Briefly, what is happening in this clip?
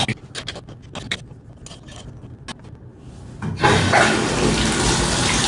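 A few clicks and knocks as a Moen slip-on tub spout is fitted onto its copper stub.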